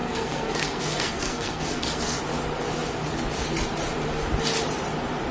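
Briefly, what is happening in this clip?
Scissors snipping through a sheet of white paper in a run of short, irregular cuts.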